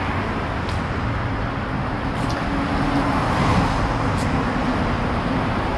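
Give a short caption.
City street traffic: cars passing one after another, heard as repeated swells of tyre and engine noise.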